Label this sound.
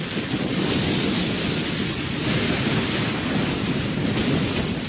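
rain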